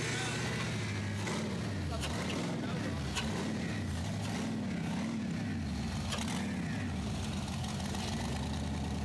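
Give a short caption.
Rock bouncer buggy's LS engine revving hard over and over while it climbs, its pitch rising and falling again and again as the throttle is worked.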